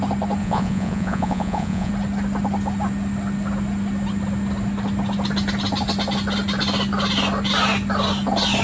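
Waterhens calling: a quick run of low, croaking clucks over a steady low hum, joined about five seconds in by a flurry of higher, falling squeaky calls.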